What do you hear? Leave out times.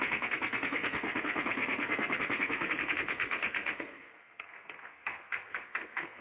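Heavy automatic gunfire.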